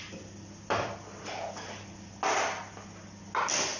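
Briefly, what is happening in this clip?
Kitchen utensils being picked up and set down: a metal box grater, a knife and plastic bowls knocking on the counter and on each other.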